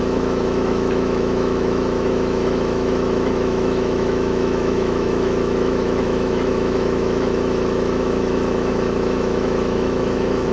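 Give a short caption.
Air compressor running steadily, a constant mechanical hum with no change in pitch or level.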